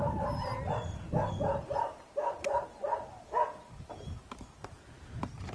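A dog barking repeatedly in short, even-pitched yaps, about three or four a second, stopping about three and a half seconds in, with wind rumbling on the microphone.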